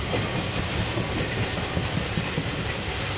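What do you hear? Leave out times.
Freight cars of a BNSF intermodal train, loaded with highway trailers, rolling past on steel rails: steady rolling noise with the clickety-clack of wheels over rail joints.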